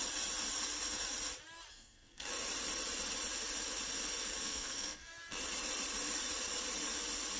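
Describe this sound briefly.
Electric micro-motor rotary grinder grinding a Peugeot 103 moped cylinder, a steady high hissing whirr as the burr cuts the metal.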